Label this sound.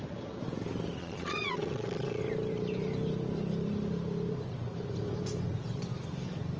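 vehicle engine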